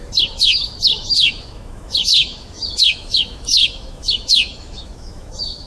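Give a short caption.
Small bird chirping: quick, high, sharp chirps in rapid bursts of several, with short pauses between bursts.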